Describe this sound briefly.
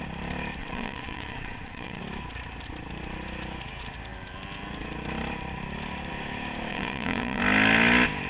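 Dirt bike engine heard from on the bike as it is ridden along a trail, its pitch rising and falling with the throttle and gear changes.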